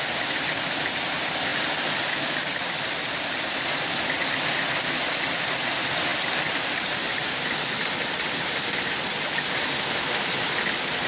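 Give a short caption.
Hailstorm: hail and heavy rain falling hard on roofs, pavement and a balcony, a steady, dense rush with no let-up.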